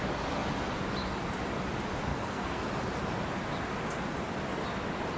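Distant rebuilt Bulleid West Country class steam locomotive 34027 working, heard as a steady low rush of noise with no clear beat.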